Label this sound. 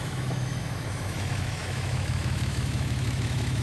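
pressure washer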